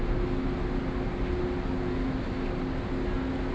Taipei, Taiwan - Taipei Main Station
Train broadcasting, walking in the Railway platforms, Sony PCM D50 + Soundman OKM II